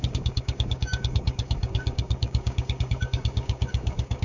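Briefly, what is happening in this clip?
A motorcycle engine running close by at a low, steady speed, its firing pulses rapid and even.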